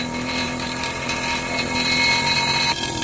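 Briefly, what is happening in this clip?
Air-powered pneumatic hammer chattering rapidly against a rusty steel pipe, chipping off rust and old paint.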